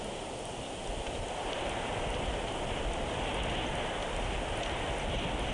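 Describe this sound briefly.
Steady rushing noise of wind in the pine trees and across the microphone, swelling and easing a little.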